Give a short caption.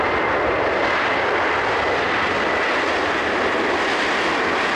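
Boeing 767-300 turbofan engines roaring loudly and steadily on the landing rollout.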